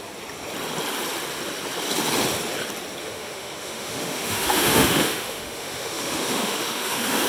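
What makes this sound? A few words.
waves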